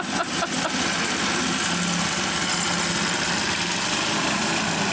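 Small gasoline engine of a powered reel lawn mower running steadily, with a quick run of about five short sharp sounds in the first second.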